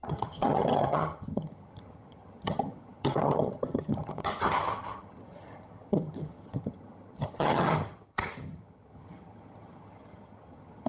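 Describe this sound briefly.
Speed Stacks sport-stacking cups clattering as they are stacked up and down at speed.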